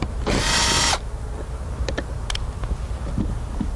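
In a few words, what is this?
cordless drill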